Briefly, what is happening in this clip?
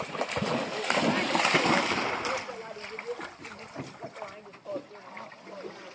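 A dog splashing through shallow water.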